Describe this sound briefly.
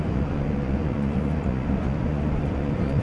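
Steady cabin noise of an airliner on final approach: a low, even rumble of engines and airflow, with a faint steady hum.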